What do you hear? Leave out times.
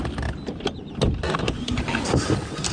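Irregular clicks, clunks and knocks of a bow-mounted trolling motor and its mount being handled on a bass boat's deck.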